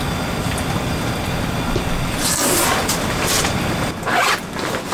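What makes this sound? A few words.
camp cot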